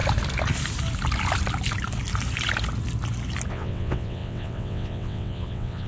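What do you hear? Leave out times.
Wet mud and shallow muddy water sloshing and splashing in irregular bursts as bare hands dig and scoop through a flooded rice field.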